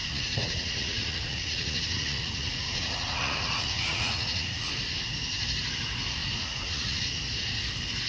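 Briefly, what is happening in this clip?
Night insects chirring steadily.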